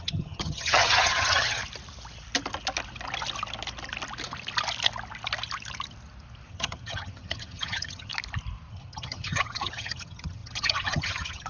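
Water splashing and trickling in a stainless steel bowl as hands rub and turn pieces of fish in it, with a louder rush of pouring water about half a second in.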